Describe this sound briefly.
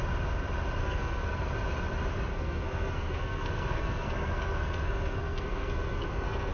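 Semi-truck driving at highway speed: a steady, unbroken drone of engine and road noise, with several steady tones above it.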